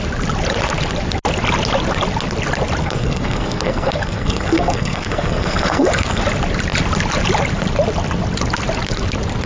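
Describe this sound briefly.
Bonfire crackling: frequent sharp snaps and pops of burning wood, a few of them much louder, over a steady rush of flames.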